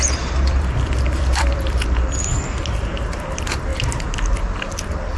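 Tabby cat eating wet cat food: quick wet chewing and lip-smacking clicks, over a low steady rumble.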